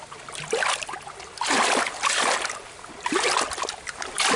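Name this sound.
water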